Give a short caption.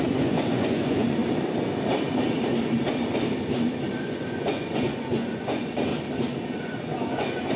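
The Pawan Express passenger train running past on the platform line.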